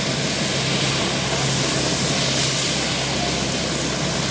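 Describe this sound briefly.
Bell UH-1 Huey helicopter running on the ground before lift-off: a steady turbine whine with rotor noise under it.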